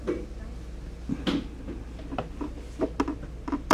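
Irregular small clicks and taps of fingers and wire leads on a plastic solderless breadboard as a component is worked into its holes, about ten in all, the loudest near the end.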